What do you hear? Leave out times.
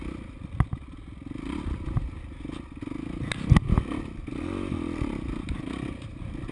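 Dirt bike engine revving up and down as it is ridden hard along a rough trail, with frequent knocks and clatter as the bike bounces over the ground.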